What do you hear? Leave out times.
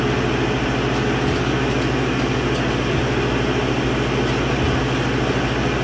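Laser engraver running as it burns lettering into a wood board.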